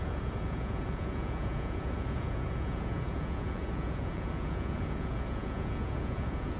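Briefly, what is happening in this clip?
Helicopter in cruise flight heard from inside the cabin.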